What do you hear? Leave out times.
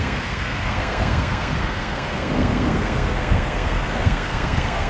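Steady outdoor rush of wind buffeting the microphone mixed with traffic noise on a wet road.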